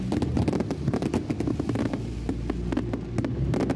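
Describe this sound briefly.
Fireworks bursting and crackling in rapid succession over a steady low rumble.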